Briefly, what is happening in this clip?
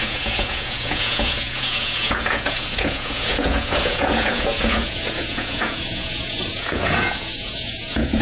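Kitchen tap running steadily into a stainless steel sink while raw green peanuts are rinsed and stirred by hand in a plastic colander, with scattered knocks and clatters of shells against the colander and sink.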